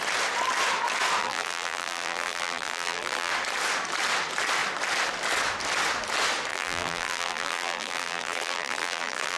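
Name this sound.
audience applause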